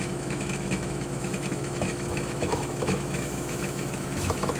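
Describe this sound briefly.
A steady mechanical hum with a few fixed low tones, unchanging throughout.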